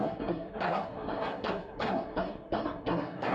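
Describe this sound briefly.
Irregular clicks, knocks and scrapes of metal parts rattling inside a clothes dryer's sheet-metal cabinet as a screw is worked by hand toward a hole it won't line up with.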